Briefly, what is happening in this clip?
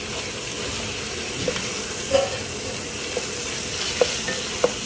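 Minced beef sizzling as it browns on high heat in a pot, with a wooden spoon stirring and breaking it up. The spoon knocks against the pan now and then, a dozen or so short clicks over the steady sizzle.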